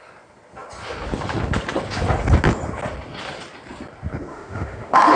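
Bowling ball rolling down the lane with a rumble that builds and fades over about four seconds, then crashing into the pins about five seconds in, a loud clatter of pins.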